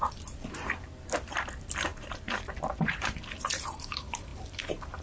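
Close-miked wet mouth sounds of eating king crab: irregular smacking, slurping and chewing clicks.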